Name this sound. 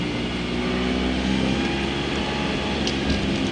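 car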